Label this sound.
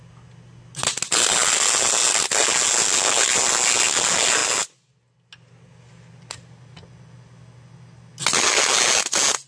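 welder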